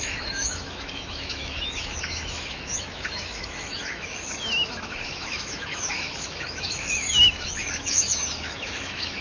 Kirchmöser Ost - starlings, woodpecker, ambience
Kirchmöser, garden ambience /w starlings, woodpecker and others
(Sony PCM D50)